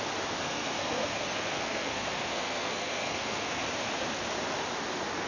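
Steady rushing noise of a waterfall. A voice calls out briefly at the start and again near the end.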